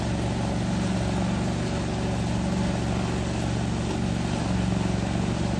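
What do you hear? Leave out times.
Truck-mounted leaf vacuum running steadily, its engine and fan sucking leaves up the wide hose into the truck's box: a continuous engine drone under a broad rushing noise.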